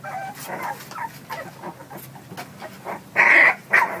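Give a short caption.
American Bully puppies giving short, high cries as they play-fight.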